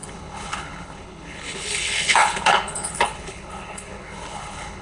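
Ceramic dishes handled on a stone kitchen counter: a few sharp clinks and knocks, the loudest about two and a half seconds in, inside a short scraping sound, with a lighter knock near the end.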